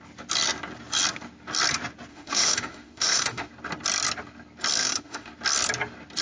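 Ratchet wrench clicking in short bursts about twice a second as it is swung back and forth, backing out an outboard motor's 14 mm oil drain bolt.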